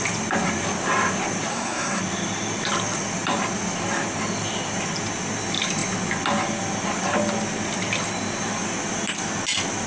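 Plastic spoon stirring a thin watery paste in a nonstick pan, with liquid dripping and sloshing and a few sharp taps of the spoon on the pan, two of them close together near the end, over a steady low hum.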